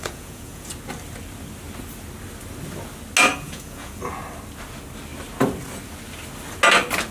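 Three sharp metallic knocks at uneven intervals, the loudest about three and a half seconds in and the last a quick cluster near seven seconds, like metal wall framing being handled.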